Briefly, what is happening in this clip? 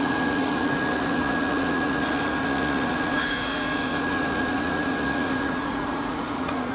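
Table saw with a dado stack mounted, running at speed with a steady whine.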